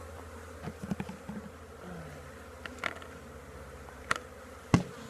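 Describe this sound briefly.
Honeybees buzzing in a steady hum around an opened hive, many of them in the air at once. Scattered sharp taps and knocks cut in.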